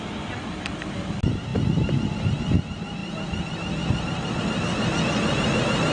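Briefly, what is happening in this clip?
Class 350 electric multiple units running through a station.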